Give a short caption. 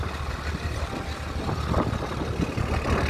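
Motorboat engine running steadily.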